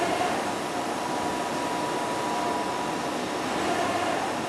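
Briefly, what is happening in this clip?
Inca flatbed inkjet printer running.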